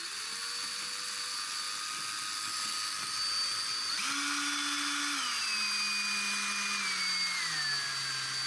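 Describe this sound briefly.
Cordless drill spinning the input shaft of a rebuilt speedometer head in place of the speedometer cable, to test it. It gives two short blips.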